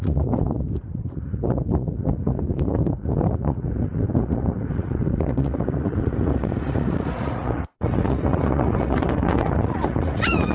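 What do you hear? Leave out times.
Wind buffeting the microphone with rough, irregular thumps, while an SUV approaches along the road.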